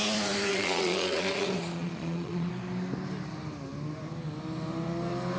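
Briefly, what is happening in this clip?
Mazda rotary-engined race car running hard on the circuit.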